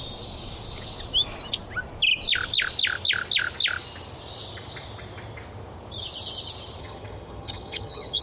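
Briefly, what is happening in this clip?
Small birds singing.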